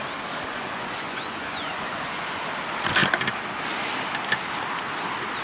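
Steady outdoor rushing hiss, with a few short high chirps early on and a brief clatter of clicks about three seconds in.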